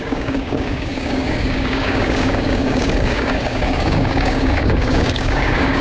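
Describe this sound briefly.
Giant Fathom 2 hardtail mountain bike rolling fast over a rocky dirt singletrack: steady tyre noise and small rattles and ticks from the bike over loose stones, with a steady hum, heard through a chest-mounted action camera.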